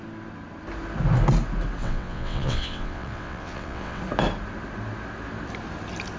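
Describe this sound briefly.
Drinks poured over ice into a stainless-steel tumbler.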